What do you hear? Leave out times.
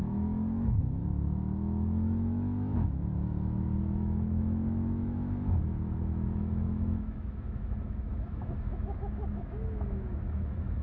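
Jeep Grand Cherokee SRT's HEMI V8 accelerating hard through the gears.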